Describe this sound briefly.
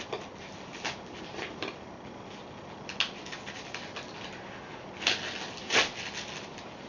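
Clear plastic shrink-wrap being torn and peeled off a cardboard product box, crinkling and crackling in irregular bursts.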